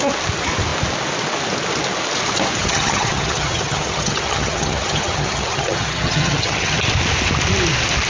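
Steady hiss of light rain falling on lake water, with a few faint knocks from a wooden paddle against a wooden canoe.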